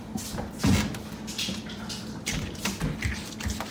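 A single dull knock about a second in, followed by faint small clatters and rustles of things being handled.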